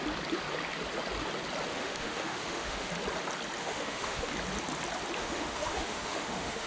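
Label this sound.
stream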